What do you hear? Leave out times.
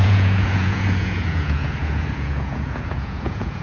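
A car driving past.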